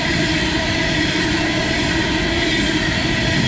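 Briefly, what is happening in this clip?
Aurizon diesel locomotive approaching.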